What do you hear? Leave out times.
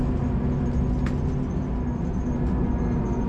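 Scania K360IB bus's DC13 inline-six diesel engine running under way.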